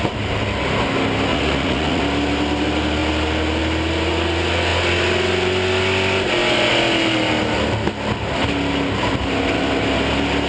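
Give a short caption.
Sportsman stock car's V8 engine heard from inside the cockpit at racing speed.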